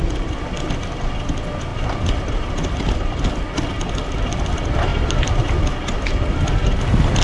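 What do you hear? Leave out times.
Wind buffeting the microphone as a steady low rumble, over faint outdoor ambience.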